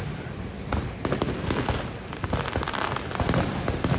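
Fireworks display: aerial shells bursting in an irregular string of sharp bangs and crackles, thickest about one and a half seconds in and again near three seconds, over a steady low rumble.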